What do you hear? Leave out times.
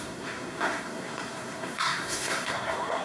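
Light handling noises: a few scattered knocks.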